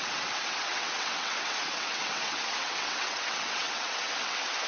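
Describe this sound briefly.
Heavy rain pouring steadily onto a wet stone-paved courtyard, a dense, even hiss.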